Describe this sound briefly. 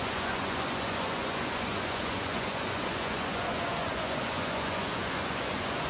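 Flash-flood water pouring into a subway station and rushing across the platform.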